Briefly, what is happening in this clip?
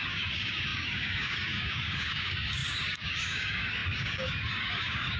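Steady outdoor chorus of high chirping from the trees, with an uneven low rumble of wind and handling on the microphone as the camera moves.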